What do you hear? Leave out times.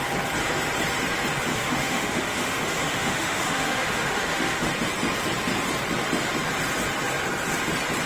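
Grape-processing machinery in a winery running steadily: a stainless-steel destemmer with its feed auger and a conveyor belt make a continuous mechanical noise.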